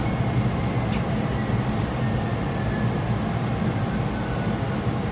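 Airbus A320 flight-simulator cockpit sound: a steady low rumble of engine and airflow noise, with a faint high whine that slowly falls in pitch.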